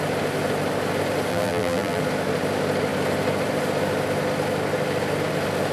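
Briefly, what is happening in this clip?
Diesel engine idling steadily and evenly, with no change in speed.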